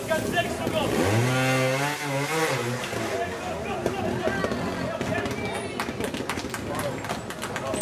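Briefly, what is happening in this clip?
Trials motorcycle engine running and being revved as the rider climbs over rocks.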